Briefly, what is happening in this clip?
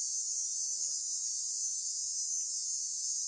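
Dense insect chorus.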